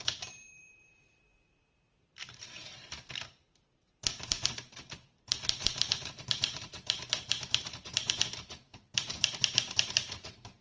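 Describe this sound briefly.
Olivetti Lettera 32 manual typewriter being typed on.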